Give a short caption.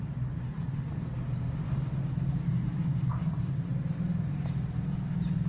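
Graphite pencil drawing on sketchbook paper: faint scratching strokes over a steady low hum.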